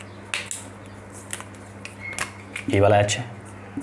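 Whiteboard marker tapping and writing on the board, with two sharp taps about half a second in and a few lighter ticks after. A short burst of a man's voice comes about three seconds in, the loudest sound, over a steady low hum.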